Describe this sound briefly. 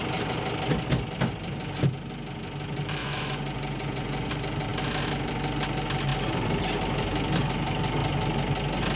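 Tractor engine running steadily at idle, heard from inside the cab.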